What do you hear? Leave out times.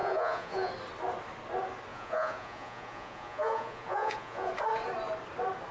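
Dog barking in short, scattered yelps, about a dozen, some in quick pairs.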